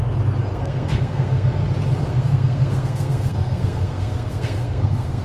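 Steady low rumble and hum of a high-speed lift car running in its shaft.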